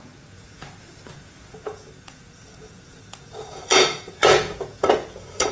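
Hot cooking oil spitting in a nonstick frying pan: two loud sudden crackles about half a second apart a little past halfway, then two smaller ones, each dying away quickly, after a few faint ticks.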